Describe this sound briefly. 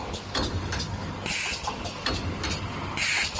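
Automatic glue-bottle filling and capping machinery running.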